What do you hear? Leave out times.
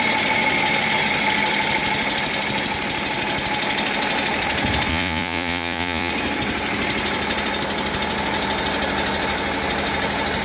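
Cummins B6.7 inline-six turbo diesel running steadily on an engine test stand, with a steady whine over the engine sound.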